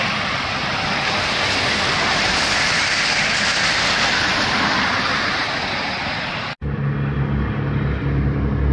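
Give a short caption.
Traffic passing on a wet, sleet-covered street.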